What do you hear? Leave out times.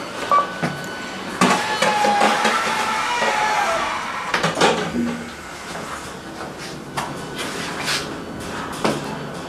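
Indistinct voices echoing in a large hall, mixed with the sounds of a KONE glass elevator ride.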